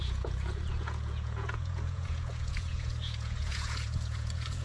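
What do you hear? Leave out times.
A motor runs steadily with a low, even drone, under small splashes and trickles of water poured from a jug.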